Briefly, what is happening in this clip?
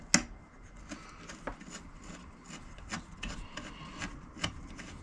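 Hands fitting a steel saw-blade axe head to a wooden handle: rubbing and scraping of metal against wood, with scattered small clicks and knocks.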